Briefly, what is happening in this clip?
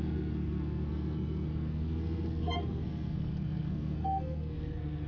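Fendt 1167 Vario MT track tractor's diesel engine heard from inside the cab, running steadily under load while pulling a nine-shank V-ripper.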